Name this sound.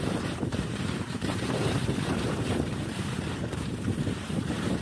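wind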